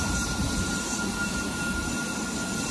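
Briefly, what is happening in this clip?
Steam hissing steadily from around the cylinders of BR Standard Class 9F steam locomotive No. 92203 'Black Prince', with a thin, steady whistling tone in the hiss.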